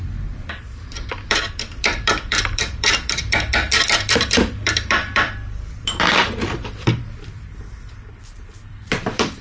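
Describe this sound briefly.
Hammer blows and metal clinks on an old car shock absorber held in a bench vise, as it is being taken apart. The blows come in short bursts of several quick strikes with a slight metallic ring. Later there is a denser run of lighter taps and knocks.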